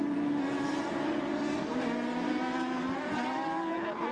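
Engines of several autocross buggies racing on a dirt track, their notes overlapping and rising and falling in pitch as the drivers rev and change gear.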